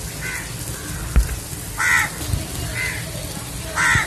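A bird giving four short calls, roughly a second apart, with two sharp clicks, one about one and a half seconds in and one near the end.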